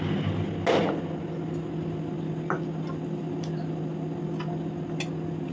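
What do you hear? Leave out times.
A metal fork clinking against a glass tumbler while biscuits are dipped in melted white chocolate.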